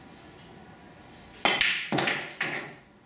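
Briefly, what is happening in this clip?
A pool shot hit with outside (reverse) english.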